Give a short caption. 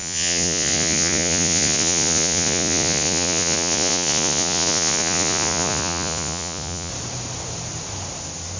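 Surf breaking and washing up a sandy beach, the wash rising and falling in slow surges, with wind buffeting the microphone.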